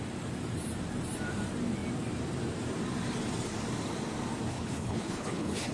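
Truck engine and road noise heard from inside the cab while driving at a steady speed, a constant low rumble.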